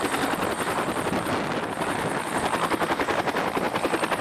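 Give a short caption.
Bell 212 helicopter running loud and steady.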